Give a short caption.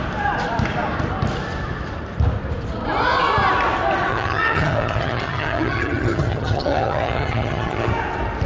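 Players' voices talking and calling in a large indoor sports hall, with scattered dull thuds of volleyballs being hit and bouncing on the court floor.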